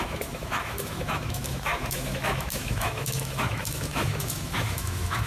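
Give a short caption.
Horse loping on soft arena dirt.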